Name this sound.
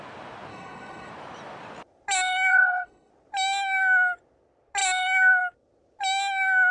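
cat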